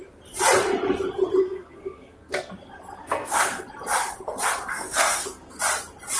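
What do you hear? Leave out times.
Hands kneading stiff gathiya dough in a steel basin.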